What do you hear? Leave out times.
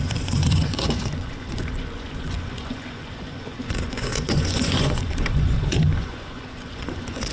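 Fillet knife scraping along a barracuda's skin on a rubber-matted cutting board: a steady run of small scratchy ticks and rasps.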